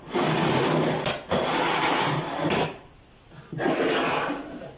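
Solid-wood drawers of a small handmade roller-shutter box sliding in their wooden runners: wood rubbing on wood in three long strokes, with one sharp knock a little under three seconds in as a drawer bumps home. The upper drawer slides out near the end.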